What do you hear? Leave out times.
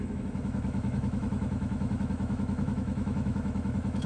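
Buggy's engine running steadily under way, a low drone with a fast, even pulse.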